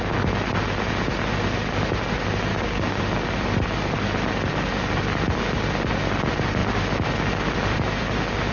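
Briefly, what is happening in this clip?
Worn film soundtrack surface noise: a steady low hum with scattered sharp clicks and pops.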